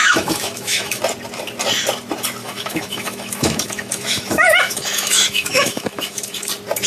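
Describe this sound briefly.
Short high-pitched whimpering cries, a few separate ones.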